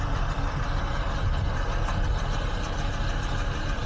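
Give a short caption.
Mitsubishi L200 pickup's engine running steadily while bogged in deep mud.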